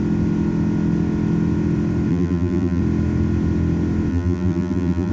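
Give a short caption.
Pratt & Whitney PW4077 turbofans of a Boeing 777-200 at climb thrust, heard inside the cabin. They make a steady drone built from many held tones: the buzzsaw of the fan.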